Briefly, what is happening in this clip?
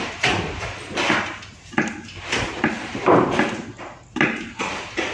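Kitchen knife cutting against a wooden cutting board: irregular sharp taps, with several longer scraping strokes standing out.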